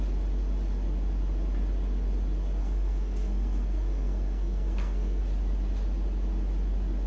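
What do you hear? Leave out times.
Steady low hum under a few light clicks from a red-handled hand tool at the bike's packing.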